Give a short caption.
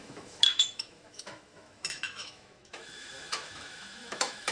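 Crockery and cutlery clinking and knocking behind a café bar counter, a string of sharp clinks at irregular intervals over a steady background hum.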